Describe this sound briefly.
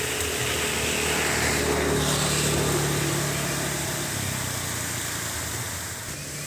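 Road traffic: motor vehicles running on the road.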